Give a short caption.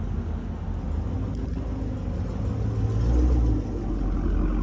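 Dodge Charger SRT Hellcat's supercharged 6.2-litre HEMI V8 idling through a newly fitted Corsa cat-back exhaust, a steady deep note that grows louder.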